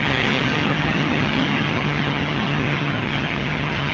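Steady road traffic noise from a busy street, starting abruptly just after the start.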